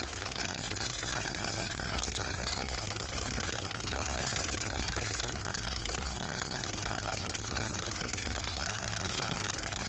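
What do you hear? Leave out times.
Heinkel He 111 bomber's inertia starter winding up with a rising whine that levels off.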